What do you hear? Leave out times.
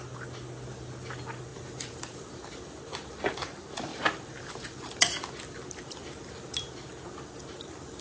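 A person chewing pieces of goat meat and bone from a stew, with quiet wet mouth sounds over a faint low hum.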